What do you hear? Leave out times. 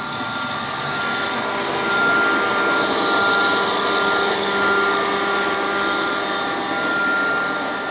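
A steady machine-like hum, several held tones over a hiss.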